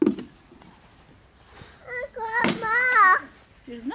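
A toddler's high-pitched, wordless vocalisation, wavering up and down for about a second and a half, in the second half. Earlier, about a quarter second in, a single short sharp thump.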